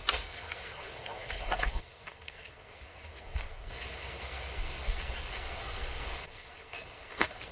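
A steady, high-pitched insect drone with a few sharp knocks of a hatchet striking wooden poles: a quick run of strikes at the start, then single knocks about two, three and a half, and seven and a half seconds in.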